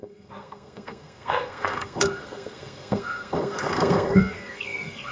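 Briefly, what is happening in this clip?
Short metallic clicks and rattles from the twin SU carburettors' throttle and choke linkage being worked by hand, with birds chirping in the background.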